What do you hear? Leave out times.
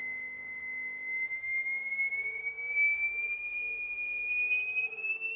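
A single tone sounded by a high-voltage plasma flame acting as a speaker, driven by a modulator.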